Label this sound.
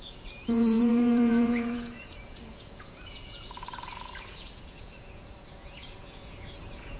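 bee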